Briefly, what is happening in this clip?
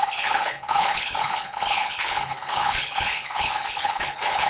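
Steel chain of a chain hoist clattering and clinking rapidly as it is worked to lower a submersible pump's pipe column into a borewell, with a steady hum underneath.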